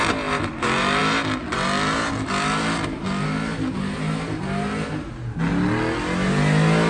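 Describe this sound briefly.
Pickup truck doing a burnout and donuts: the engine revs up and down again and again as the rear tyres spin and squeal in smoke.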